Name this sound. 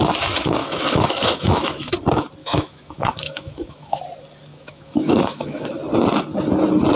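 ice chewing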